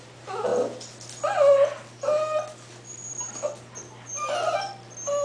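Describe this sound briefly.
Eight-week-old English Bull Terrier puppies whimpering and yipping in a run of short, high-pitched calls that slide up and down in pitch.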